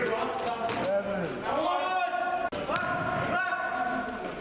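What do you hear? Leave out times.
Live game sound in a basketball gym: a ball bouncing on the court, sneakers squeaking, and players' voices echoing in the hall.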